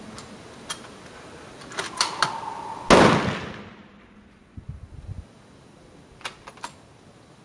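A single bolt-action military service rifle shot about a third of the way in, sharp and loud with a short echoing tail, among a few light clicks before and after.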